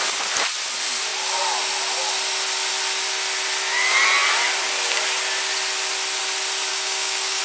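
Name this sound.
machine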